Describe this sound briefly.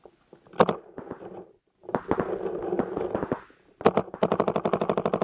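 Dye DM13 paintball marker firing rapid strings of shots in several bursts.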